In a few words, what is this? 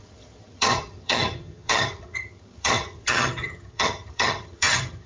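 hammer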